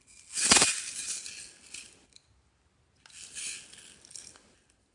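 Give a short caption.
Small hard plastic toy cases handled and clicked open, with beads and sprinkles shaken and tipped out of them: a run of separate rattling, clinking bursts with sharp clicks between them.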